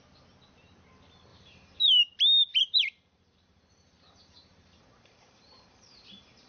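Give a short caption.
Oriental magpie-robin singing: loud bursts of rapid, whistled phrases that slide up and down, five bursts with pauses between.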